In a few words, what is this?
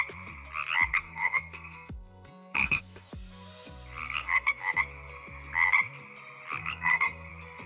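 frog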